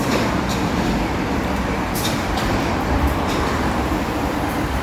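Steady road traffic noise from vehicles passing on the road beside, a continuous low rumble with a few faint clicks.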